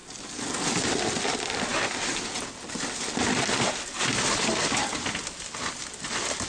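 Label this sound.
crunching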